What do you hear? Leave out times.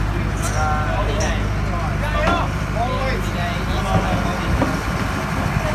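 Tour catamaran's engines idling at the wharf: a steady low hum, with scattered voices of people on the pier over it.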